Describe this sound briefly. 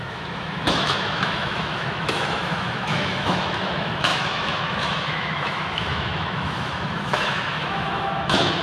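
Ice hockey practice.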